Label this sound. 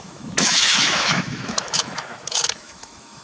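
gunshot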